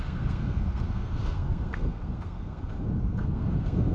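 Footsteps on a concrete sidewalk at walking pace, about two steps a second, over a steady rumble of wind on the microphone.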